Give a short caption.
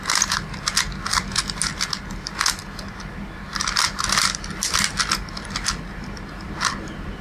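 Plastic clicking and clacking of a 30th Anniversary Rubik's Cube turned fast in a speedsolve, in quick flurries of turns broken by short pauses. The cube is lubricated with a few drops of Silk but still turns stiffly, like an unlubed budget cube.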